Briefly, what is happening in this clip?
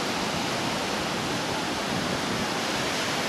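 Steady rushing of small waves breaking and washing up a sandy beach, an even hiss with no pauses.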